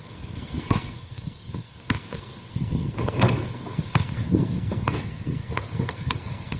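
A basketball bouncing on a concrete driveway: sharp single smacks at uneven intervals, about six in all, the loudest a little over half a second in.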